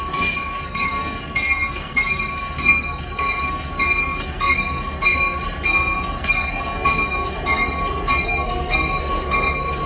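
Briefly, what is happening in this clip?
Diesel switcher locomotive running as it moves up to couple onto a freight car, its engine giving a steady low rumble under an evenly repeating ringing, like a locomotive bell.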